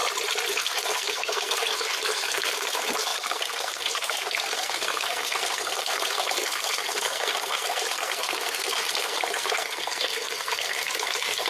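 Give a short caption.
A thin stream of water falling from a spout into a shallow pond, splashing steadily.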